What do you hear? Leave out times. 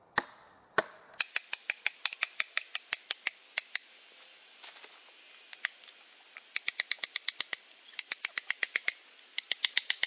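A wooden mallet beating on the back of a small Gränsfors axe driven into a thick birch log, in two runs of quick, sharp, ringing blows.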